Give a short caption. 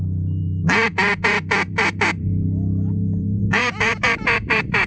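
A duck call blown in two runs of about six quick, loud quacks.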